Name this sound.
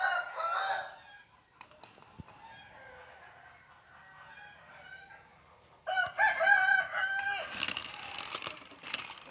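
rooster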